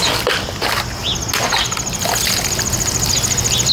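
A plain-edge Cold Steel Hold Out XL folding knife slashing through a water-filled plastic bottle: a sharp cut, then a few quick knocks over the next two seconds as the severed top and its water come down.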